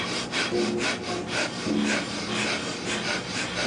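Several people doing Kundalini breath of fire: rapid, forceful pumping breaths in a steady rhythm of about four to five a second.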